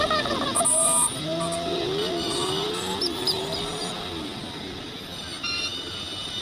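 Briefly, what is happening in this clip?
Road traffic heard from a motorcycle riding in slow city traffic: engine sounds rising and falling in pitch.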